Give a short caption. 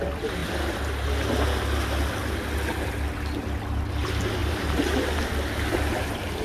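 Small lake waves lapping on a pebble shore, under a steady low rumble of wind on the microphone.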